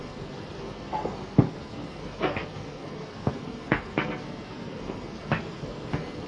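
Chalk tapping and scraping on a blackboard as symbols are written: about ten irregular sharp taps, two of them longer scratchy strokes.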